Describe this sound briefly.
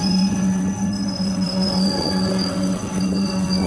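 Empty covered hopper cars rolling slowly past, their steel wheels squealing on the rail in thin high notes that wander in pitch, with a steady low hum underneath.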